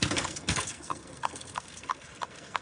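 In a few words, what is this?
horse hooves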